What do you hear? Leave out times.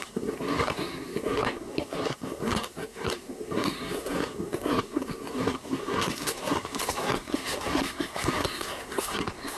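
A person biting and chewing mouthfuls of white ice: a dense, continuous run of crisp crunches and crackles.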